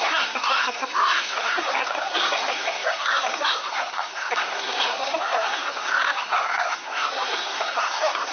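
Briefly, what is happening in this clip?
A flock of Muscovy ducks calling to one another in a steady run of many short, overlapping calls.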